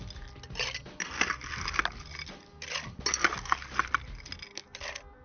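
Ice cubes clattering and clinking into a metal cocktail shaker as they are scooped from a bowl, a run of sharp irregular clinks. Low wind rumble on the microphone underneath.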